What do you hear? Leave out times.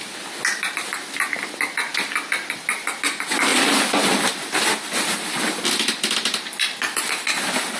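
A ferret playing on a duvet.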